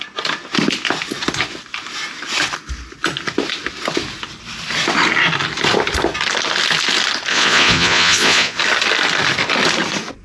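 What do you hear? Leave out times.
Rubber steering rack boot being handled and worked onto the rack in nitrile-gloved hands: irregular crinkling, rubbing and clicking in bursts, with brief pauses.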